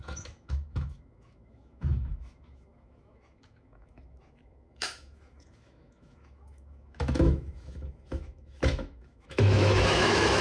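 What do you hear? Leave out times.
A few knocks and clicks as the blender's lid and jug are fitted.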